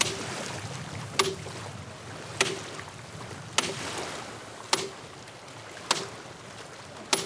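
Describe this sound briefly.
Steady rush of flowing river water.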